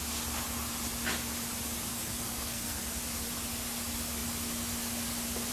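Room tone: a steady hiss with a faint steady low hum, and one faint click about a second in.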